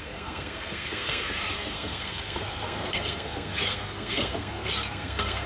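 Metal ladle scraping and clinking against a hot steel wok as a stir-fried dish is tipped out onto a plate, over a steady sizzle. A few short scrapes come between about two and a half and four and a half seconds in.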